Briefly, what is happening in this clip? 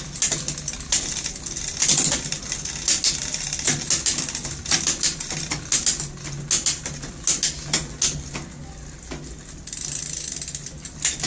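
Bicycle drivetrain turned by hand to test newly fitted gear shifters: the chain running over the 8-speed rear cassette and through the rear derailleur.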